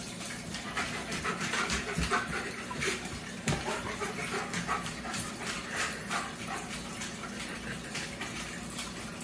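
A cat pawing and batting at a Christmas tree's branches and hanging ornaments: scattered light rustling and small clicks, busiest in the first half, along with some faint animal vocal sounds, over a steady low hum.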